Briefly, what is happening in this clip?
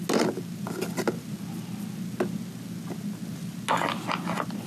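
Small plastic toy figures being handled, slid and set down on a sheet of cardboard.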